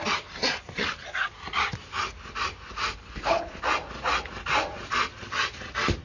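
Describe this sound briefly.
Rottweiler barking in repeated bursts, with panting between the bursts.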